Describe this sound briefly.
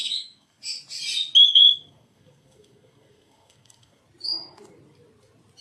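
Two small pet parrots chattering and chirping in rapid, high-pitched bursts as they squabble over a plastic ring.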